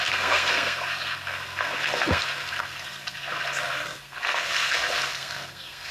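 Pool water splashing and trickling as a swimmer moves through it near the ladder.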